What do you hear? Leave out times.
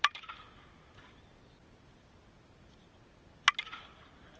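A 2017 Louisville Slugger Super Z Balanced composite slowpitch softball bat striking softballs.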